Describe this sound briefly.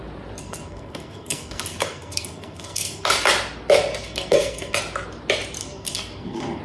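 Metal kitchen tongs clicking and scraping against plastic as sliced vegetables are lifted out of a food processor's cutter drum and dropped into a plastic container.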